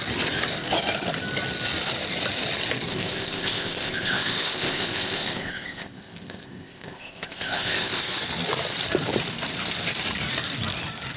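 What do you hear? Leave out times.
Dry grass and straw rustling and crackling as it is pushed aside by hand and with a stick, with a few light clicks.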